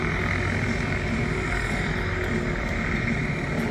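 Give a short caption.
Engine running with a loud, steady drone.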